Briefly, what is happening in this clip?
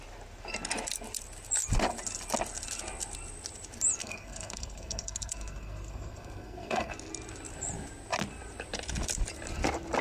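Irregular sharp clicks and clinks, a dozen or so, from a bird pecking at and gripping the rim of a clear cup at a feeder.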